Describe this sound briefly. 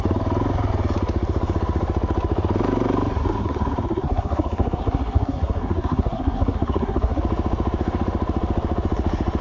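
Suzuki DRZ400S's single-cylinder four-stroke engine running under way on trail. Its pitch rises and falls a few times as the throttle is worked, with scattered short knocks and clatter.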